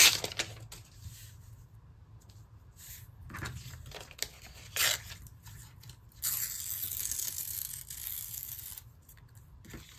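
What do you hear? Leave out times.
Magazine paper being torn by hand.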